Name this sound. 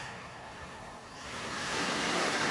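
sea waves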